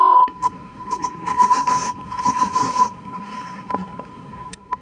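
A loud steady 1 kHz test-tone beep, the kind played over colour bars, lasting about half a second and cutting off sharply. Faint scraping and rustling with a few small clicks follows, loudest between about one and three seconds in.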